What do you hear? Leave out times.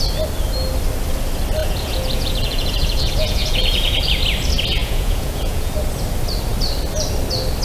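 Common chaffinch singing.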